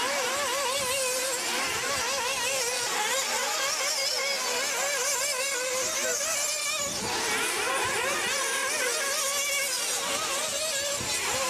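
Several 1/8-scale nitro RC buggy engines running at high revs together. Their overlapping high-pitched notes rise and fall quickly and constantly as the drivers work the throttles through the corners.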